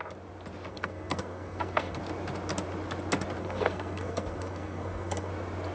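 Typing on an ASUS laptop's keyboard: quick, irregular key clicks over a low steady hum.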